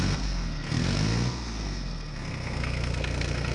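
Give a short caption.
A motor running steadily with a low hum.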